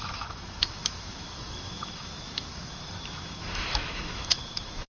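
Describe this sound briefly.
Steady low wind rumble on the microphone in woodland, with scattered small clicks and ticks and a faint thin high whine that comes and goes.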